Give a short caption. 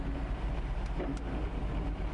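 Vehicle engine running with a steady low rumble, heard from inside the cab.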